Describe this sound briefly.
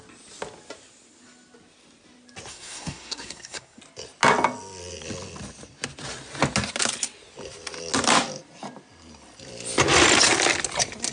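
A run of knocks and clatters from stainless steel dog bowls and a kitchen cupboard being handled.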